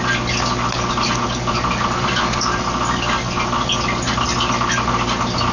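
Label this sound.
hum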